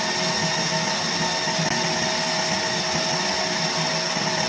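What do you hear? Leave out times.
ComMarker B4 fiber laser engraver raster-marking a photo into a black metal card: a steady, drill-like whine made of several held tones.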